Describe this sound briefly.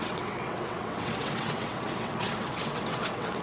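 Soft, irregular rustling and crackling of a paper napkin being handled and wiped across the mouth.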